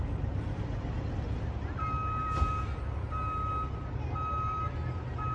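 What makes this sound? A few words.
reversing alarm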